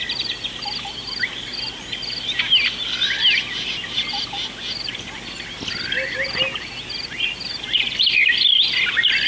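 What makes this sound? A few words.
birds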